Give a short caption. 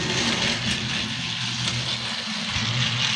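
Battery-powered TrackMaster toy trains running on plastic track: a steady small-motor and gearbox drone with the rattle of the wheels on the track.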